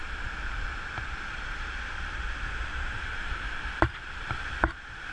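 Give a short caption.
Wind buffeting the microphone in irregular low gusts over a steady rushing noise as the jumper dangles on the bungee cord, with a few short sharp clicks.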